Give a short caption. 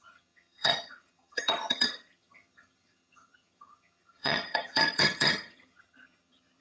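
Metal spoon clinking against a ceramic mug while scooping milk foam: a few separate clinks.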